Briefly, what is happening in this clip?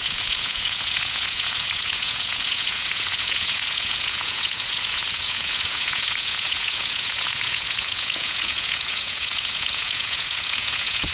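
Conecuh smoked sausages sizzling steadily in a cast iron skillet over a campfire, with many small spattering pops.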